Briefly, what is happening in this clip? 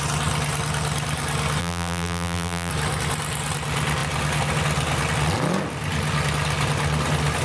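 Drag-race cars idling at the starting line.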